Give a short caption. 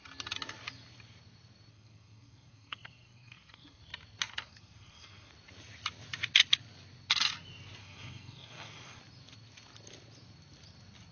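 Outdoor ambience dominated by a steady high-pitched insect drone.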